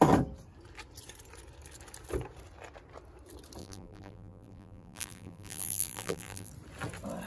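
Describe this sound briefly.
Knocks, clicks and scraping from handling a metal car-audio amplifier and its connectors.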